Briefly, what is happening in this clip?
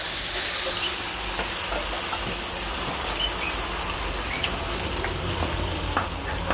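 Egg-and-flour batter hitting hot oil in a wok and frying.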